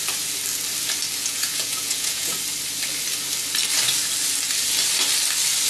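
Pieces of fresh pork fat (salo) sizzling in a hot frying pan, a steady hiss with scattered small pops and crackles as the fat starts to render.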